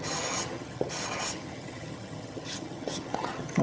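Felt-tip marker scratching across paper in a few back-and-forth shading strokes, strongest in the first second and a half, then fainter. A short, louder vocal sound comes near the end.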